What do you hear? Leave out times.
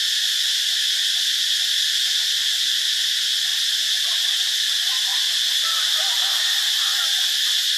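Cicadas singing: a loud, steady, unbroken high-pitched buzz.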